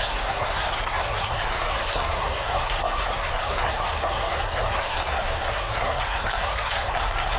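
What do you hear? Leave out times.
Shallow chalk stream flowing, a steady trickling and babbling made of many small splashes.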